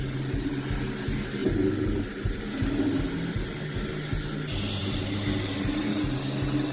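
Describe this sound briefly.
High-pressure water jet from a rotating sewer-cleaning nozzle spraying inside a clear plastic pipe.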